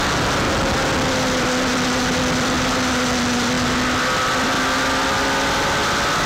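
Yamaha Thunderace 1000R's inline-four engine running at fairly steady revs while the bike is ridden, under heavy wind noise on the microphone.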